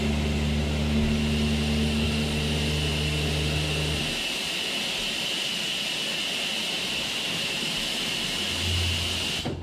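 Steam escaping from the narrow-gauge steam locomotive 'Tom Rolt' in a loud, steady hiss that cuts off suddenly near the end. A low hum sounds under it for the first half.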